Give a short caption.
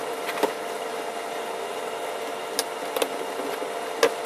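Scattered sharp clicks and taps of a screwdriver working the screw terminals of a PLC power supply module while the wires are tightened in, over a steady electrical hum.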